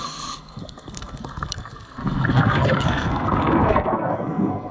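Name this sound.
scuba breathing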